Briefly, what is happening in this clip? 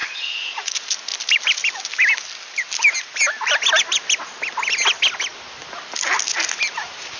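A group of young mallard ducks calling: rapid runs of short, high-pitched peeping quacks from several birds, overlapping, with brief pauses between runs.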